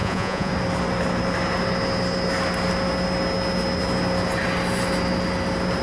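Steady mechanical hum of an indoor ice rink's air-handling machinery, with a few soft scrapes of skate blades on the ice.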